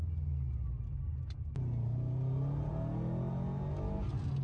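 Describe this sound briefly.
Subaru WRX STI's turbocharged 2.5-litre flat-four (boxer) engine with an aftermarket exhaust, pulling under acceleration, heard from inside the cabin.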